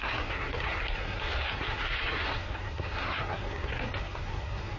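Paper rustling and crinkling in short irregular bursts as a telegram is opened and handled, over a steady low hum of an old film soundtrack.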